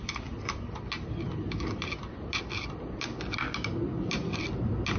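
Irregular light metal clicks and rattles from the timing chain and sprockets of a Chrysler 440 V8 block as the chain is rocked by hand, with one sharper click a little past halfway. The chain has a lot of slack, in the owner's opinion, and is due for replacement along with the gears.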